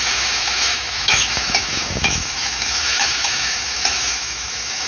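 Onion, tomato and olives sautéing in olive oil in a frying pan: a steady sizzle, with a few sharp clicks of a utensil stirring against the pan.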